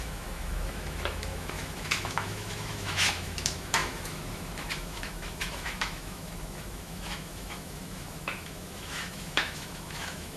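Folded paper origami units rustling and crackling in the fingers as they are pinched and pushed into one another: scattered short crackles over a steady low hum.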